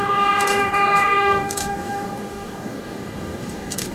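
Subway train horn sounding one long, steady blast of about three seconds over city traffic noise, with a few sharp clicks after it.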